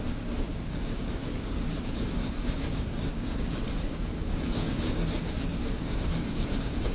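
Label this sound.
pencil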